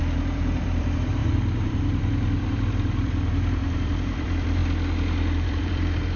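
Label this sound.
skid steer engine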